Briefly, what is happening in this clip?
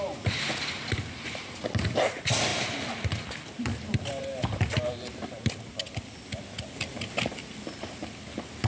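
A football thudding on a hard tarmac court, bounced and kicked again and again.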